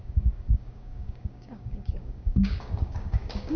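Low, irregular thumps and rubbing from a handheld microphone being handled as it is passed from one speaker to the next.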